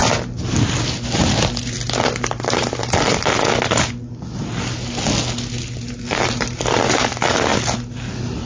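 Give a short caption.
Dry grit and debris crunching and crackling in irregular, close-up bursts that swell and fade, over a faint steady low hum.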